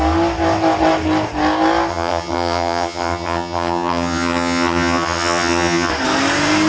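A BMW E36 325i's straight-six engine is held at high revs in a burnout, its pitch dipping and climbing again over and over, with the rear tyres squealing as they spin on the wet road.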